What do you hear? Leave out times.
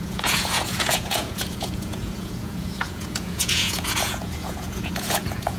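Pages and cover of a hardcover book turned by hand: two soft paper rustles, with small taps and clicks of paper and cover in between.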